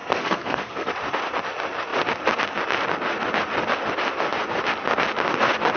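Hands rolling sticky cilok dough of tapioca and wheat flour into balls between the palms: a continuous run of soft, irregular slaps and crackles.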